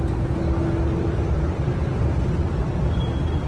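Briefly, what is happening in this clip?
Airport terminal hall ambience: a steady low rumble and hiss.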